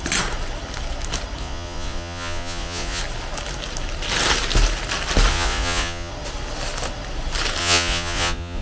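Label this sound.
plastic bag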